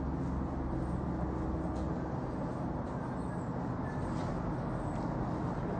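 A steady, even engine hum over a constant low rumble.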